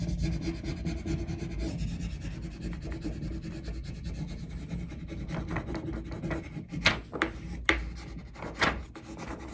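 A burnishing tool rubbing back and forth over the plastic backing sheet of a rub-on furniture transfer, pressing the design down so its lifting edges stick to the painted surface. The rub is steady, with a few sharper, louder strokes near the end.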